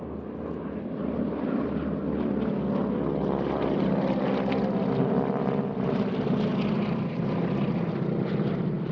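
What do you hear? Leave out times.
Propeller aircraft engines of a formation of three planes passing overhead.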